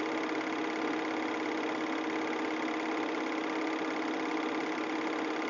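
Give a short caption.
Home-movie film projector running: a steady, unchanging mechanical whir with a few fixed hum tones.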